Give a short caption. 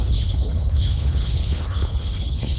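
Swiftlets circling overhead, twittering in high, thin chirps over a steady low rumble.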